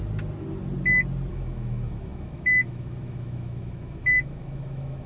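2022 Nissan Sentra's 2.0-litre four-cylinder engine, just started, idling at a raised cold-start speed with a low hum that eases after a couple of seconds. Over it, a dashboard warning chime beeps three times at a single pitch, about a second and a half apart.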